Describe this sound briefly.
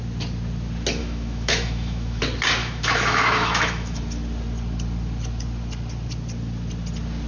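Grooming tool worked through a West Highland White Terrier's coat: scattered sharp clicks and short scratchy raking passages, over a steady low hum.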